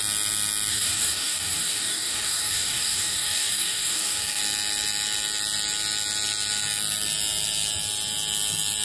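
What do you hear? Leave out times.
Electric tattoo machine buzzing steadily as the needle lines a tattoo into skin.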